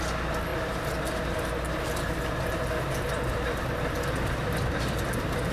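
Small narrow-gauge locomotive and passenger car rolling slowly around a curve toward the listener: a steady running and rolling sound with light clicking from the wheels on the rails.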